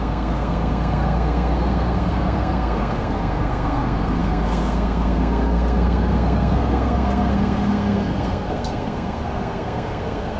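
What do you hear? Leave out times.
Solaris Urbino III 12 city bus under way, heard from inside: the engine and Voith automatic gearbox run with a deep steady rumble and some gliding drivetrain tones.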